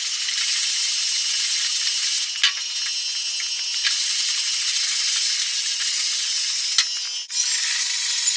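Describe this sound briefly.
Hand sanding of the primed sheet-metal bedside of a 1963 Chevy pickup.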